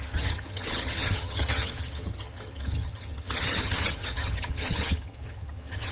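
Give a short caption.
Irregular rustling and crinkling of a plastic sheet and cardboard box as kittens play in and around them, with scattered light knocks.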